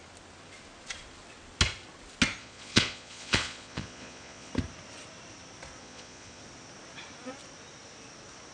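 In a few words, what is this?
digging stick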